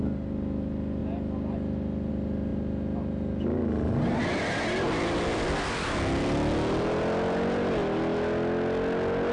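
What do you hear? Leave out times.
A string of short car-horn toots.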